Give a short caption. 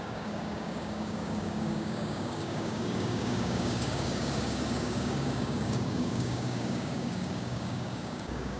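Road traffic on a multi-lane city road: cars and buses running past in a steady roar of engines and tyres with a low hum.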